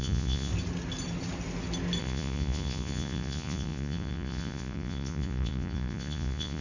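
Dogs playing outdoors: scattered light clinks and ticks over a steady low rumble.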